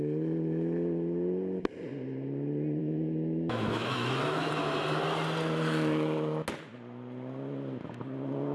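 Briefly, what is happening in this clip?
Mitsubishi Lancer Evolution rally car's turbocharged four-cylinder engine revving hard on gravel, the revs repeatedly dropping and climbing again through lifts and gear changes, heard in several short clips joined together.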